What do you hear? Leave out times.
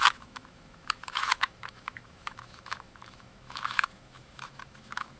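Plastic Dino Cube puzzle being turned by hand: quick runs of clicking and clacking as its corner pieces twist, in bursts with short pauses.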